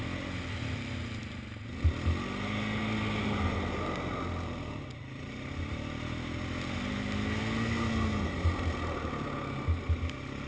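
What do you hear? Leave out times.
Honda Rancher ATV engine running as it is ridden over snow, its note rising and falling back several times as the throttle is opened and eased, with occasional sharp knocks.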